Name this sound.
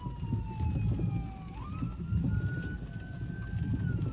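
siren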